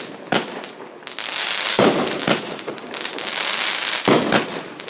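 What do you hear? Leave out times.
A 200-gram consumer fireworks cake firing shot after shot.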